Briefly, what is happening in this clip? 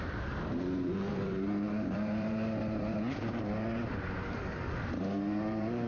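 Small-bore two-stroke dirt bike engine under hard riding, its revs climbing and dropping again and again as the throttle is worked and gears change.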